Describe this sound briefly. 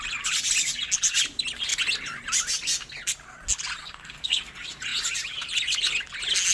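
A flock of budgerigars chattering: many overlapping high chirps, warbles and squawks, dense and unbroken.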